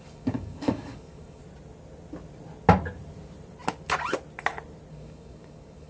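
A small plastic food container and its lid being handled: a few sharp clicks and knocks, the loudest about three seconds in, and a quick run of plastic clicks near four to five seconds.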